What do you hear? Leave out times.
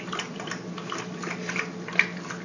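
German Shepherd puppy lapping from a bowl: a run of faint, quick, irregular clicks, heard over a steady low hum.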